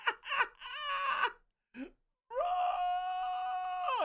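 A man laughing hard in quick rhythmic bursts, then a long, high, steady squeal of a voice held for about a second and a half, dropping in pitch at the end.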